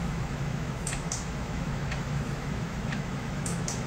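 A few faint, irregular clicks over a steady low hum.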